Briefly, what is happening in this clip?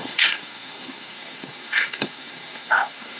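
Kittens wrestling and scampering on a padded cat bed: soft scuffs, bumps and scrabbling, with a few short, high kitten mews scattered among them.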